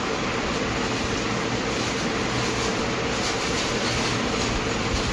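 Steady rushing noise of a running room fan with a faint hum, and plastic bags crinkling as items are pulled out of them.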